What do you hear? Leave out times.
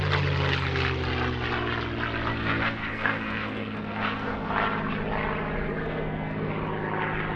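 P-51D Mustang's Merlin V-12 engine running at display power as the fighter passes.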